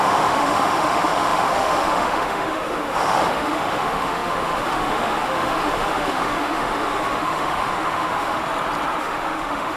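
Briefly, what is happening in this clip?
Heavy lorry driving, its engine and road noise heard from inside the cab.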